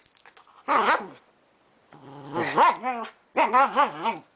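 Small terrier play-growling and barking: a short bark about a second in, then two longer growls whose pitch wavers up and down.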